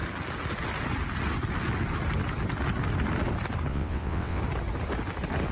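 Wind buffeting the microphone on a moving cruise boat, over the rush of water churned up in the boat's wake.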